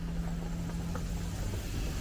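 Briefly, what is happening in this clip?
A van's engine running close by and driving past on the wet street.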